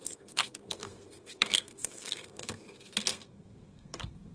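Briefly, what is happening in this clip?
Glossy slime being squeezed out of plastic cups and pressed and folded by hand, a crackle of small sticky pops and clicks.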